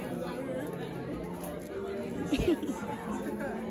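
Crowd chatter: many voices talking at once in a large hall, with one voice briefly louder about two and a half seconds in.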